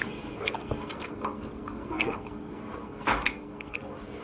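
Close-miked eating: chewing and mouth smacks with scattered small clicks as hands and a ceramic spoon work food on the plates and in the soup bowl, one louder click a little past three seconds in.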